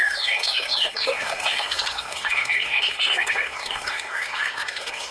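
Small songbirds singing fast, varied phrases of quick downward-sweeping whistles and chirps, one burst following another.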